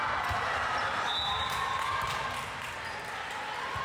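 Volleyball-gym crowd noise: many spectators' voices and cheers ringing in a large hall, loudest in the first second, with the thud of a ball bouncing on the court floor.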